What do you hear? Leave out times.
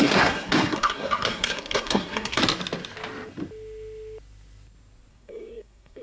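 Loud clattering and knocking.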